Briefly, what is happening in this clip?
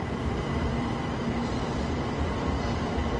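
A 700 series Rail Star Shinkansen train departing and accelerating along the platform.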